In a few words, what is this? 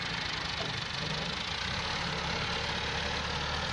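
tractor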